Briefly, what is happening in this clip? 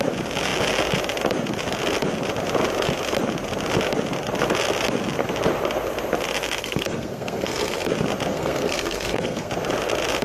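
Infinity firework cake (barrage) firing continuously.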